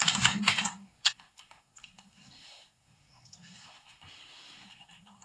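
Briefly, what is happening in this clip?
Typing on a computer keyboard while editing code.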